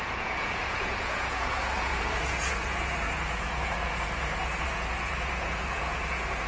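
MAN TGX 26.540 truck's 12.4-litre inline-six diesel idling steadily: an even low rumble.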